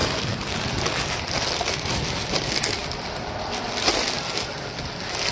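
Plastic packaging crinkling and rustling with irregular crackles as a rolled reflective windshield sunshade is unwrapped and handled.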